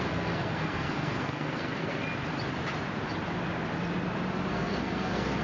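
Road traffic noise led by a heavy articulated lorry's diesel engine running steadily as the loaded truck drives away down the road, with tyre noise on the tarmac.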